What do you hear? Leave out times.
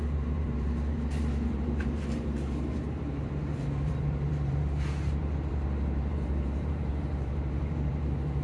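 A steady low machine hum with several fixed tones, like a fan or motor running, with a few faint clicks scattered through it.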